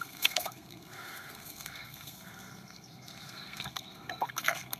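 Shallow water sloshing and dripping around a carp sling as a carp in it is lowered into the lake for release, with a few sharp splashes about half a second in and again near the end.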